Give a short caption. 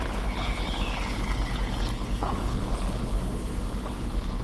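Battered corn dog deep-frying in a saucepan of hot oil.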